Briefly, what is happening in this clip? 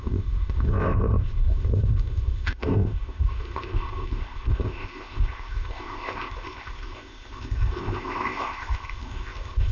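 Shallow sea water sloshing and gurgling around a wading spearfisher.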